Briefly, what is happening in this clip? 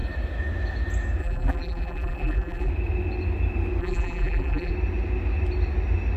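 Freight train rolling past.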